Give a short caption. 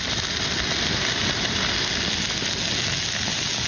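Steak and sliced red onions sizzling in a frying pan on a gas camping stove: a steady hiss.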